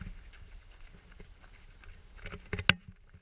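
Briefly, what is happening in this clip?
Footsteps of several runners jogging on a dirt trail, picked up by a camera jostling along with them over a steady low rumble.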